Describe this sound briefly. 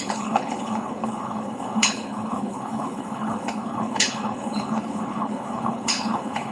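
Table-top wet grinder running with a steady hum and a regular churning rhythm as its drum turns against the stone rollers. Over it, urad dal batter is scraped out of the steel drum by hand, with occasional sharp clicks and scrapes against the drum and a steel bowl.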